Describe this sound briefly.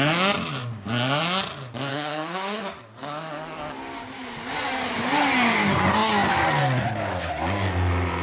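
Renault Clio R3 rally cars' naturally aspirated 2.0-litre four-cylinder engines at full throttle, revving up and dropping back again and again through quick gear shifts.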